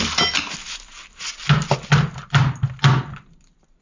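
Scrap junk rattling and shuffling as a hatchet is pulled from the pile, then four dull knocks about half a second apart as the mud-covered hatchet is struck against something to knock the mud off.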